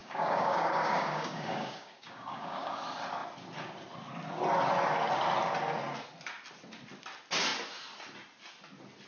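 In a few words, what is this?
dog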